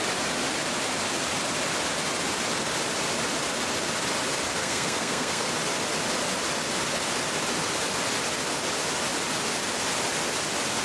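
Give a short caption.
Waterfall pouring into a rocky plunge pool: a loud, steady rush of falling water.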